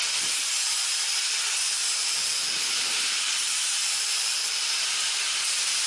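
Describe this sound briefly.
Power tools cutting PVC pipe.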